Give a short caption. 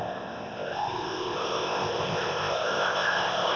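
Neu 8057 brushless electric motor, driven by a Scorpion Tribunus 300 ESC, spinning an Engel 30x16 three-blade propeller on a ground run.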